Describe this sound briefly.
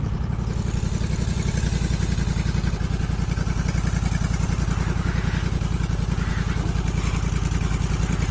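Gasoline engine of a portable bandsaw sawmill running steadily.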